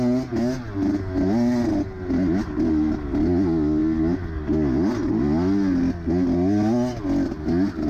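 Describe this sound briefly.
Dirt bike engine being ridden on and off the throttle.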